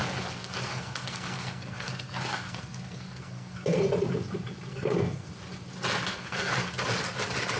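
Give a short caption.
Kitchen handling sounds.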